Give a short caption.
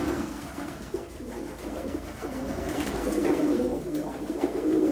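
A flock of Iraqi fancy pigeons cooing, many birds calling over one another in a continuous, swelling low murmur of coos.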